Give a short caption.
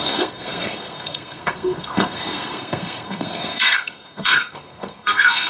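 Metal spoon scraping and clinking against a metal bowl as food is scooped up.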